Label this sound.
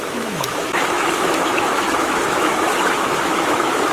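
stream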